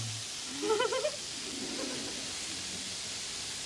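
Onion steak sauce sizzling on a hot pan, a steady, even hiss.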